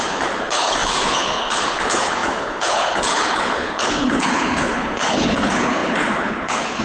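Table tennis rally: the celluloid ball clicking off rubber-faced bats and bouncing on the Butterfly Octet table in a quick, even alternation, about two sharp hits a second with lighter bounces between, each ringing briefly in an echoing room.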